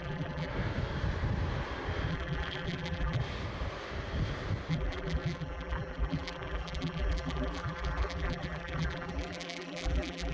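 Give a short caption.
Boeing 777-300ER's GE90-115B turbofan engines running at low thrust with a steady whine as the airliner taxis onto the runway for takeoff.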